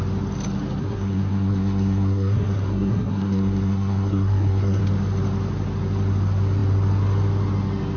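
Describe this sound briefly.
Lawn mower engine running steadily under load while cutting grass.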